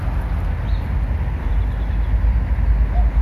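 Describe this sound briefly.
Outdoor field ambience: wind rumbling on the phone microphone, with a few faint bird chirps now and then.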